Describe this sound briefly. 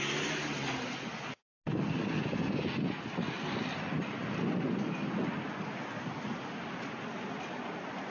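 Urban street ambience with road traffic and an uneven low rumble.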